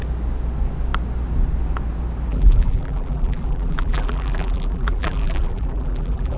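Steady low rumble with scattered small clicks and a brief hiss, the handling noise of a handheld compact camera's built-in microphone.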